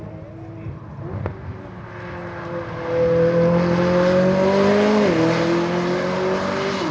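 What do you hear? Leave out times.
Modified race cars lapping a circuit, engines revving hard and accelerating past. The pitch climbs and drops back at each upshift.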